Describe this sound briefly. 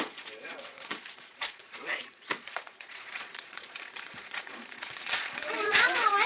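Christmas wrapping paper being torn and crinkled as a small child unwraps a present, in scattered crackles.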